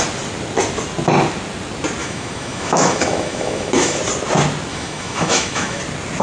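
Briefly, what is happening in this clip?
A wide steel blade cutting and scraping through soft clay on a board, trimming the edges of a pressed clay tile. The sound comes as a series of separate short scrapes and knocks.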